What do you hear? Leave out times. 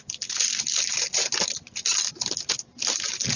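Baseball card pack wrappers being torn open and crinkled.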